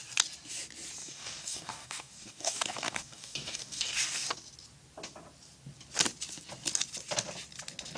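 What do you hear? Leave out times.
A sheet of paper being handled, folded and creased by hand into a paper airplane: irregular rustling and crinkling with scattered taps and scratchy creasing strokes, busiest in two stretches.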